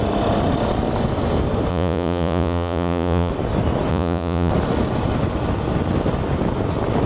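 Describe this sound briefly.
Motorcycle being ridden, its engine note mixed with wind rush on a helmet-mounted microphone.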